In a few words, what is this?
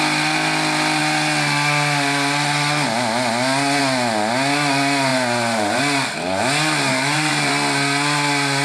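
chainsaw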